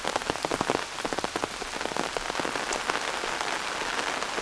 Maribor, city park - night, rain, ubrella, dogs, shouts, walking
Maribor, Slovenia, May 2015